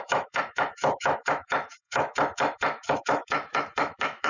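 Chef's knife chopping fast on an end-grain wooden cutting board, a steady run of sharp knocks about four or five a second. There is a brief break about one and a half seconds in, and the chopping stops just before the end.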